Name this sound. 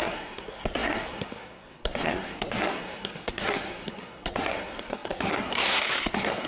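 firework cake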